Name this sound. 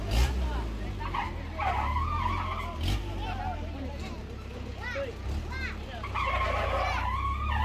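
screaming riders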